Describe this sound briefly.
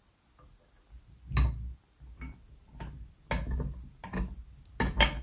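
Sharp metallic clicks and knocks, irregularly spaced, as the rollers, lever and fittings of an antique crepe iron are handled and fitted back together.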